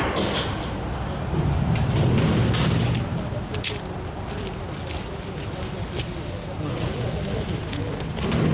Koloniestraße, Berlin, Deutschland - Koloniestraße, Berlin - hammering and flame-cutter on the scrapyard, passers-by
Koloniestraße, Berlin - hammering and flame-cutter on the scrapyard, passers-by. Some use this narrow path as a shortcut between Koloniestraße and Holzstraße. Besides the workers on the scrapyard you can also hear some men being picked up from the nearby mosque after the mass.
[I used the Hi-MD-recorder Sony MZ-NH900 with external microphone Beyerdynamic MCE 82]
Koloniestraße, Berlin - Hämmern und Schweißen auf dem Schrottplatz, Passanten. Manche benutzen diesen schmalen Weg als Abkürzung zwischen der Kolonie- und der Holzstraße. Abgesehen von den Arbeitern auf dem Schrottplatz kann man auch einige der Männer hören, die sich vor der nahen Moschee abholen lassen, nachdem die Messe gerade zuende ist.
[Aufgenommen mit Hi-MD-recorder Sony MZ-NH900 und externem Mikrophon Beyerdynamic MCE 82]
Berlin, Germany, 12 October